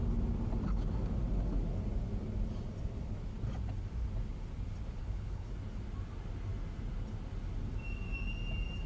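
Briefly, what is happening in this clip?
Steady low rumble of a car driving slowly, heard from inside the cabin through a dashcam microphone.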